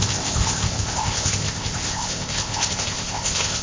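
A bird repeating one short, rising note about twice a second, over a steady low outdoor rumble with scattered faint clicks.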